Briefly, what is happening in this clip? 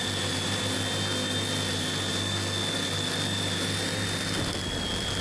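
A multirotor drone's motors and propellers running, heard through its own onboard microphone as a steady loud buzz with a high whine.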